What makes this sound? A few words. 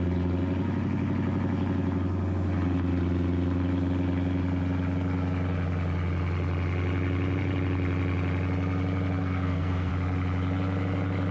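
car exhaust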